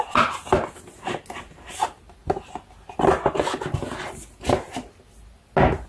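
A kpop CD album's cardboard box and printed paper inserts being handled: a series of short knocks and papery rustles, with a longer rustle of paper about three seconds in.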